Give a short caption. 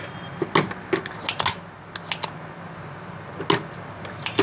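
Irregular sharp clicks and taps, about ten in all, as a soldering iron and tools work at a solder joint on a circuit board during desoldering.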